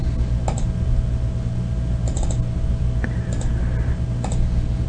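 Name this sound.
computer mouse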